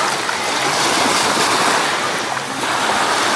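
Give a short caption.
Small waves washing and breaking onto a sandy beach in the shallows.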